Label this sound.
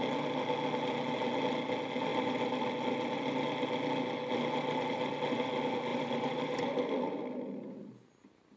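drill press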